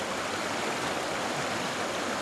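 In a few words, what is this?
stream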